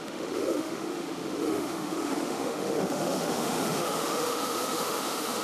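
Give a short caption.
Skateboard wheels rolling over wet pavement.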